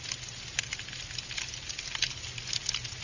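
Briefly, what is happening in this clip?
Falling snow pattering: a dense, irregular run of fine ticks and crackles, with a faint steady low hum underneath.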